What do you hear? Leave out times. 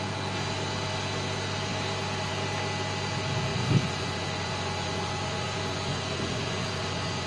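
Dental surgical suction running with a steady hum and whine.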